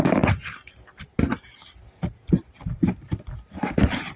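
Slime being squeezed and worked in the hands, giving irregular small squelches, clicks and pops.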